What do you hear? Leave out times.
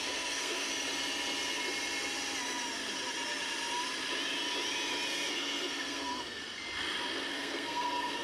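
Electric drive motors and gearing of an RC scale crawler loader whining steadily as it works.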